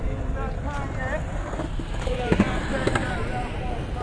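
Wind rumbling on the microphone, with indistinct talk of passers-by and a few scattered clicks of footsteps or wheels on the pavement.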